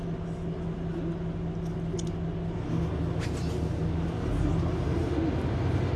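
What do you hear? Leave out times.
Mercedes-Benz Citaro C2 Hybrid city bus running while stationary at a stop.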